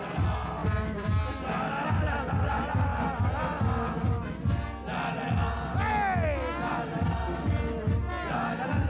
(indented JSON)
{
  "title": "All. du 8 Mai, Dunkerque, France - Mardyck - Carnaval de Dunkerque",
  "date": "2020-02-15 14:30:00",
  "description": "Dans le cadre du Carnaval de Dunkerque - Bourg de Mardyck (Département du Nord)\nBande (défilée) de Mardyck",
  "latitude": "51.02",
  "longitude": "2.25",
  "altitude": "4",
  "timezone": "Europe/Paris"
}